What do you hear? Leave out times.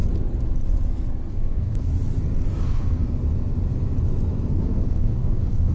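Vehicle engine and tyre rumble heard from inside the cabin while driving, a steady low drone.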